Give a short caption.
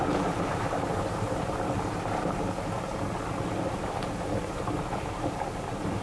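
Hot oil sizzling steadily in a pot as battered ice cream deep-fries, with a few faint crackles.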